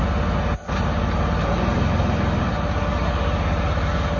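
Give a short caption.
Engine of a lifted Toyota 4Runner running steadily at low revs as it crawls slowly over boulders.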